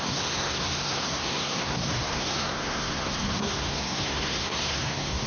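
Teriyaki-marinated chicken thighs sizzling on a grill grate over hot lump charcoal, a steady hiss with a few faint clicks now and then.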